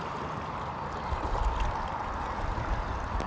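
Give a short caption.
Choppy water lapping and splashing in a strong wind, a steady rushing wash.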